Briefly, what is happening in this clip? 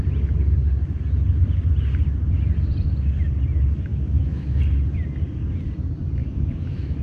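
Scattered short bird chirps and whistles over a steady low rumble.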